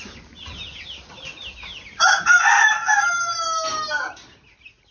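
Young chicks peeping all through, with many short falling peeps. About two seconds in, a loud rooster crow runs for about two seconds, its pitch sliding slightly down as it trails off.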